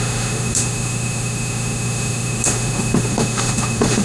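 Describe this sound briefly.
A few scattered light clicks and ticks over a steady low electrical hum.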